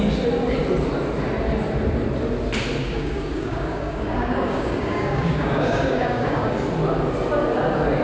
We enter the temple through a small room where visitors are asked to please leave their shoes and all leather ware since it means insult to the goddess. Visitors may also wash their hands here. Inside the temple believers walk from shrine to shrine and in prayers many times around one shrine. Some families sit one the ground waiting patiently with their offerings of fruits and flowers for a priest to attend to them. The temple observes a lunch break; so we leave the temple with all other visitors and the doors are locked behind us.
“When it was completed and inaugurated on 7 July 2002, the Sri Kamadchi Ampal Temple in the city of Hamm (Westphalia) was the largest Dravida temple in Europe and the second largest Hindu temple in Europe after the Neasden Temple in London, which was built in the North Indian Nagara style. It is the only temple of the goddess Kamakshi outside India or South Asia.”